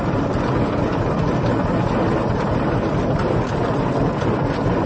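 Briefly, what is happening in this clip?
Engine of the vehicle towing a loaded manure spreader, running steadily as it drives across a field, with wind buffeting the microphone.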